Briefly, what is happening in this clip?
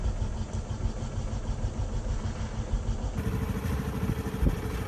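Wind buffeting the microphone: a loud, uneven low rumble with no engine rhythm.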